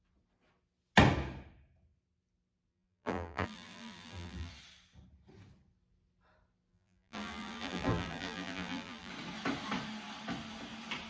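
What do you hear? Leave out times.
Sharp knocks and bangs on wood as a built-in wooden bookshelf frame is demolished.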